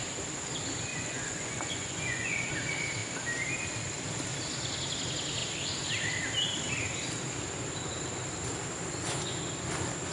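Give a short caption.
Small forest stream running steadily.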